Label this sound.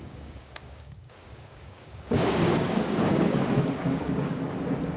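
thunderstorm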